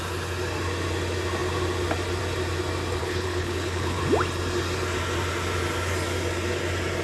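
Low steady hum and hiss, with a faint tone gliding quickly upward about four seconds in: a DATS test sweep driven through a quad-voice-coil subwoofer in free air to measure its parameters.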